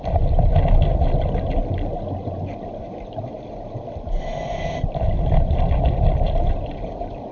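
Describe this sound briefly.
Underwater breathing through a double-hose scuba regulator.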